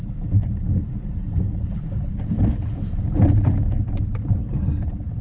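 Steady low rumble of wind and water around a small inflatable boat, with a few knocks and bumps near the middle.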